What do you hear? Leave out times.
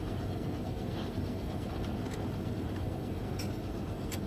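Diesel engine of a Hyundai Rotem EMD-licensed diesel-electric locomotive idling with a steady low hum, standing still during coupling. A few sharp metal clicks come from the coupler being worked by hand.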